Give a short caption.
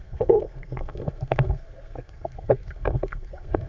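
Muffled underwater water noise picked up by a GoPro in its waterproof housing: irregular sloshing and bubbling with many short knocks as the camera moves through the water.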